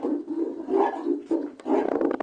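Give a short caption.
A steel spoon scrapes and stirs a coarse, sticky flaxseed and jaggery-syrup mixture against a steel pot. It makes rough, irregular rasping strokes with a few sharp clicks of metal on metal.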